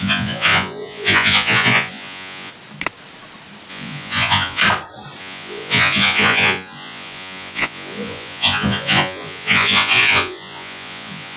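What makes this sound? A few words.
computer keyboard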